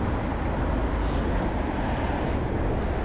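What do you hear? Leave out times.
Street traffic heard from a bicycle on the move: a steady rush of road noise with a deep rumble and passing vehicles.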